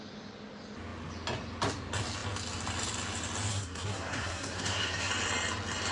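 Industrial workshop noise: a steady low hum with knocks and clatter on top, starting about a second in.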